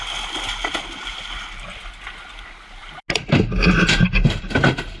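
Steady rush of sea water and boat noise. About three seconds in, it gives way to a rapid, irregular run of loud knocks and thuds as a freshly landed mahi-mahi thrashes and is handled on the boat's deck.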